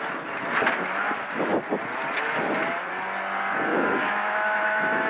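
Ford Fiesta rally car's engine heard from inside the cabin. It runs in uneven surges with short breaks for the first couple of seconds through a slow right hairpin, then settles into a steady pull with the revs rising slowly as the car accelerates out.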